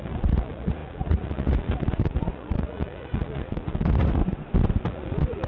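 A police-and-protester scuffle: several men shouting over a dense, irregular run of sharp cracks and knocks.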